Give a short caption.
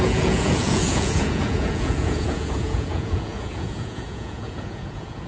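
Kintetsu 5211-series and 9000-series electric express train pulling away from the platform.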